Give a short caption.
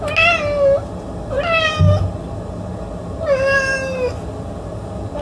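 A domestic cat meowing over and over.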